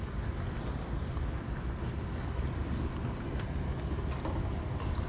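Steady rumble and hiss of a small fishing boat's long-shaft engine running, mixed with wind on the microphone; the sound cuts off suddenly near the end.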